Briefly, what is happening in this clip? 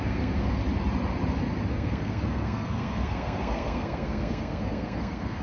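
Road traffic.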